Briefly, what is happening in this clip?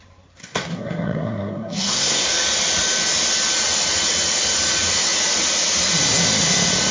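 Dyson cordless stick vacuum cleaner blips on for a moment.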